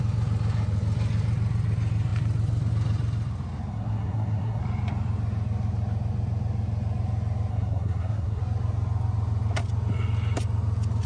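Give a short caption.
Porsche 964's air-cooled flat-six idling steadily.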